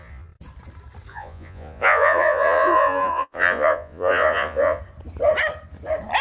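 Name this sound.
dog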